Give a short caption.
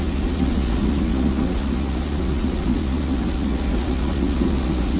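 A tractor-driven multicrop thresher running steadily while threshing chickpeas. The tractor's diesel engine drones under a continuous rushing hiss from the machine, with no let-up or change.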